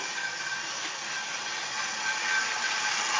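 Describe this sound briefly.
Model railway train hauling tank wagons along the layout track.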